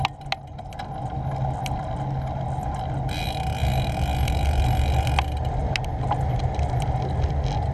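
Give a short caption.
Wind buffeting a GoPro's microphone while cycling along a road, a steady low rumble mixed with tyre noise and many sharp clicks and rattles from the bike over the road surface.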